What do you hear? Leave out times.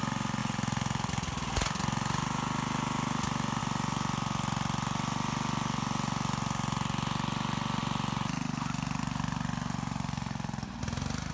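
Small vertical-shaft lawn tractor engine running steadily on a stripped-down riding-mower tractor.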